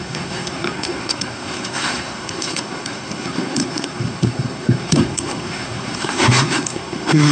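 Small flat screwdriver prying at the steel retaining clip on a euro-profile lock cylinder: faint metal scrapes and light clicks, with one sharp click about five seconds in.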